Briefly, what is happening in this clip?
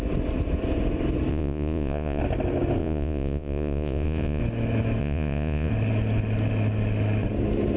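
2016 Porsche Boxster Spyder's 3.8-litre flat-six engine running while driving.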